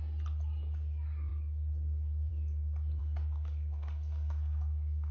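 A macaque eating mango slices: soft chewing with many small, scattered clicks of lips and teeth, over a steady low hum.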